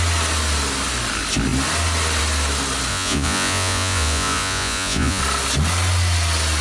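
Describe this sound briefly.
2003 Mini Cooper's 1.6-litre four-cylinder engine running in first gear with the wheels spinning free, its pitch swinging up and down over and over.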